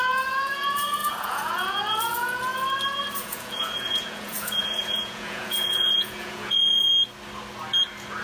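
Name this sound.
fire alarm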